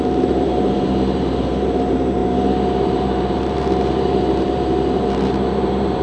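Cessna 172's piston engine and propeller droning steadily in flight, heard inside the cabin, with a hum of several steady tones over a rushing noise.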